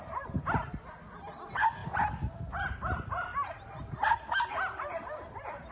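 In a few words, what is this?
dog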